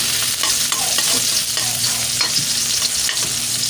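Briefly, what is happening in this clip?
Minced garlic sizzling in hot cooking oil in a wok, with a spatula scraping and ticking against the pan as it is stirred.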